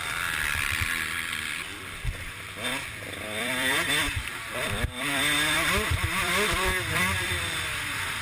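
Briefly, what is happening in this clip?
KTM 150 SX two-stroke single-cylinder motocross engine under hard riding.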